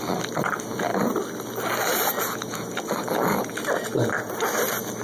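Pug puppy gnawing kernels off a cooked corn cob, with irregular crunching bites.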